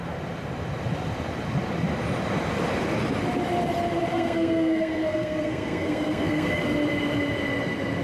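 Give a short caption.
Southern Class 377 Electrostar electric multiple unit arriving and slowing to a stop, its traction motors giving a slowly falling whine as it brakes.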